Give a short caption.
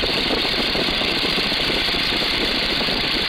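Boeing-Stearman N2S-3 biplane in flight: its radial engine and propeller running steadily under heavy wind rush over the open cockpit.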